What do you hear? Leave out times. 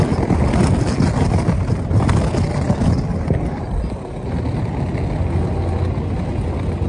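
Outdoor ambience of road traffic and wind.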